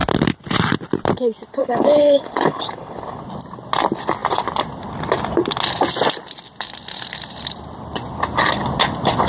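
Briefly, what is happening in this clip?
Plastic drink bottle being handled and shaken out, with irregular crackling clicks and knocks from its thin plastic.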